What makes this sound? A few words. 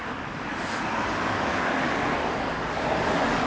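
road traffic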